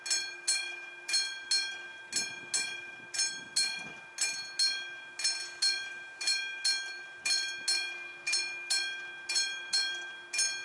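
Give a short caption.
Level-crossing warning bell.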